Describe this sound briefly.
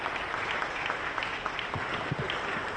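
Audience applauding.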